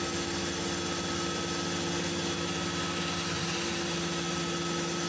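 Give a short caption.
CNC milling machine spindle running, with a ball end mill cutting a scrap aluminium plate. A steady hum sits over a constant hiss of mist coolant sprayed at the cut, and the hum shifts slightly a few times as the toolpath changes direction.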